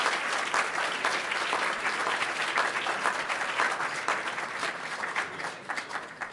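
Audience applauding: dense clapping at first, thinning to scattered single claps and dying away near the end.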